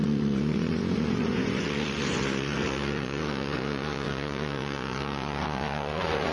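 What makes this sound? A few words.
paramotor engine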